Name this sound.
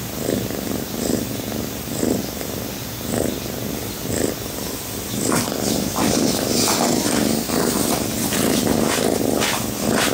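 cat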